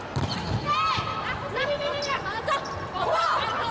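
Indoor volleyball rally: the ball is struck with a sharp smack about half a second in and again near the end, with short shoe squeaks on the court in between, over arena crowd noise.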